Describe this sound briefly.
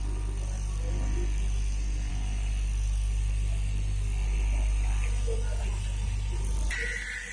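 Electric straight-knife cloth cutting machine running through a stack of knit fabric layers: a steady low motor hum with a light mechanical rattle from the reciprocating blade.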